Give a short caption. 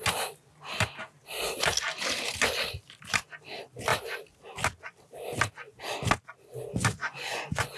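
Backfill soil being rammed by hand with a long wooden tamping pole beside a gabion basket.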